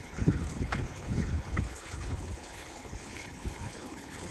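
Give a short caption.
Bicycles rolling along a towpath: low, uneven rumble from the tyres and frame.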